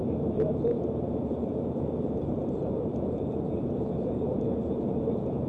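Steady engine and road noise heard inside a truck cab cruising at highway speed: a continuous low rumble.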